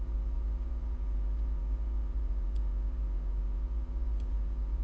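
Steady electrical mains hum with a stack of even overtones, the recording's background hum. Two faint clicks come through it near the middle and late in the stretch.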